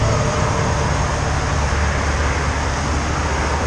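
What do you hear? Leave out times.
Heavy dump truck driving past.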